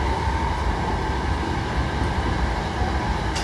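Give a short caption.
Hankyu Kobe Line commuter train running between stations, heard from inside the passenger car: a steady rumble of wheels and running gear, with faint steady tones over it and a few sharp knocks.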